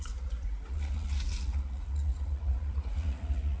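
Soft rustling of thin plywood kit sheets and a plastic tarp being handled, once shortly after the start and again about one and a half seconds in, over a steady low rumble.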